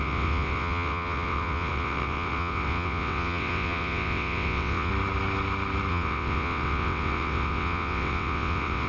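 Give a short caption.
Dominator gyroplane's pusher engine and propeller running at a steady cruise note, heard from on board with wind rush over the microphone.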